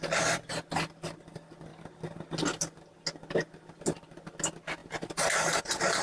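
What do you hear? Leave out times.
A man slurping and eating instant cup noodles, in repeated short noisy bursts with pauses between.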